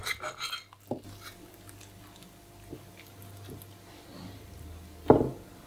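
Knife and fork clicking and scraping against a ceramic plate while cutting through a soft tortilla wrap, with a cluster of clicks at the start, a few scattered ticks after, and one louder knock about five seconds in. A faint low hum runs underneath.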